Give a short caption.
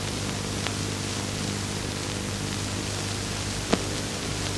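Steady hiss and low hum of an old film soundtrack, with a few sharp clicks of print crackle.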